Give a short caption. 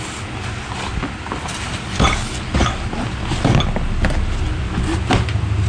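A cardboard box being handled and opened.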